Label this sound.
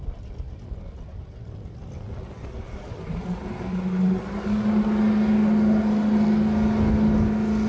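race car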